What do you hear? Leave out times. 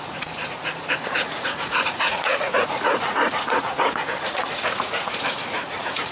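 Dogs panting in quick, rapid breaths after running, coming in several louder bouts.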